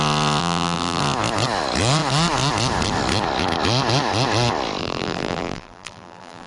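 Top-handle chainsaw held at full throttle cutting through the cedar trunk to top the tree, then revved up and down in short surges as the cut is finished. It drops away sharply about five seconds in, when the top comes free.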